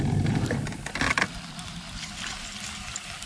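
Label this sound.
boat motor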